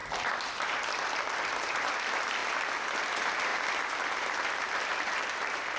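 Congregation applauding: many hands clapping together, starting suddenly and keeping on at a steady level.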